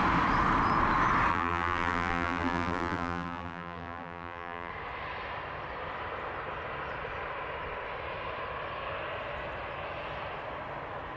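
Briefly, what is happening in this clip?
Boeing 767-400ER's twin General Electric CF6-80C2 turbofans at takeoff thrust as the jet climbs out.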